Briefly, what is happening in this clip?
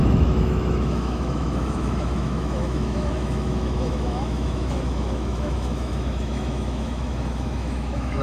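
Aircraft ground power cart's engine running steadily beside a parked airliner-size military jet.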